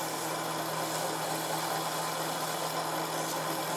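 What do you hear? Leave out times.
Homemade wood lathe running, its belt-driven electric motor humming steadily as it spins a turned spindle that is being hand-sanded.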